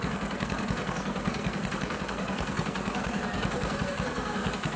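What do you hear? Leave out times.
Small engine of a ride-on scale model diesel locomotive idling steadily with a fast, even beat.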